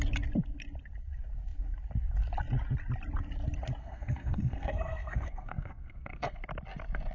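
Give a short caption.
Underwater noise picked up by a diver's camera: a low water rumble with scrapes and sharp clicks.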